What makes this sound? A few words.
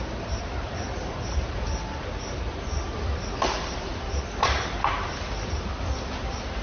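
insect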